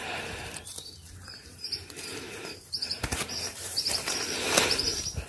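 A small bird chirping in short, high calls about twice a second, starting about one and a half seconds in, over rustling and handling noise from the camera.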